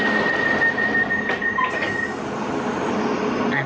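London Underground Piccadilly line train pulling into a station, heard from inside the carriage: steady running noise with a thin, steady high whine for about the first two seconds.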